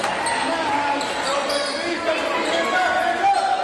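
A basketball being dribbled on a hardwood gym floor, under steady crowd chatter and shouting that echoes in the hall, with a sharper thump about three and a half seconds in.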